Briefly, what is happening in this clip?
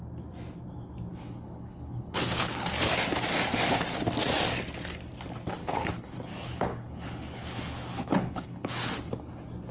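Plastic courier mailer bag crinkling and tearing as it is pulled open by hand. The rustling comes in bursts.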